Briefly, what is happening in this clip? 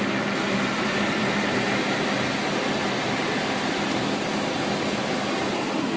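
Steady whir of a running fan or electric appliance, an even noise with a faint low hum that does not change.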